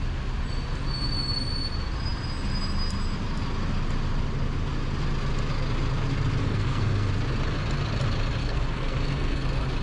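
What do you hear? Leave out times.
City street traffic.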